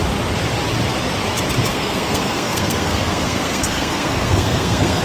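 Steady rushing outdoor background noise, with a few faint light clicks about one and a half to four seconds in.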